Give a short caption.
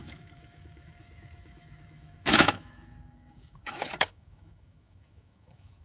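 Toshiba βII V-7100 Betamax video cassette recorder ejecting: a piano key pressed with a click.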